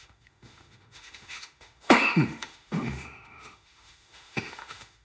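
A sheet of paper being handled and folded into a paper airplane: soft rustling broken by sharp crackles and crinkles as the paper is lifted and bent. The loudest crackle comes about two seconds in, with others near three and four and a half seconds.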